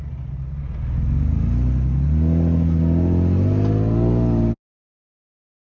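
Game-drive vehicle's engine pulling away, getting louder about half a second in and rising steadily in pitch as it accelerates; the sound cuts off abruptly about four and a half seconds in.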